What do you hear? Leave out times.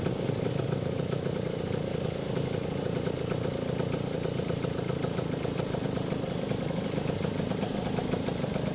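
Motorcycle engine running steadily while riding.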